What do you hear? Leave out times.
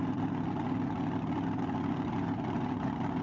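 Supercharged nitromethane-burning V8 of a front-engine dragster idling steadily in a loud cackle.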